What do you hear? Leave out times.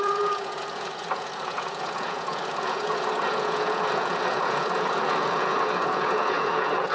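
Narrow-gauge steam locomotive of class 99.77.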